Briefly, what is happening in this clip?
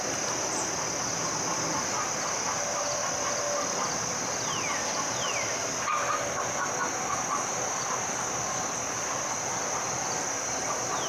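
Insects droning steadily in a high-pitched, unbroken chorus, with short falling bird chirps and a few brief bursts of bird calls scattered through it.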